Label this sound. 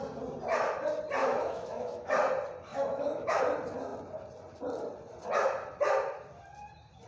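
dog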